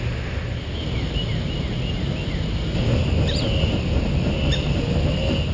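Outdoor ambience: a steady low rumble with a few faint, brief bird chirps scattered through, one sharper chirp about halfway in.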